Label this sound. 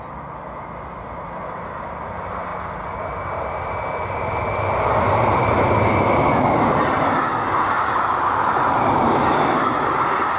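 train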